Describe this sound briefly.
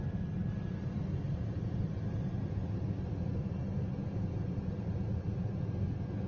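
Steady low rumble of a car's engine and tyres on the road, heard from inside the moving car's cabin.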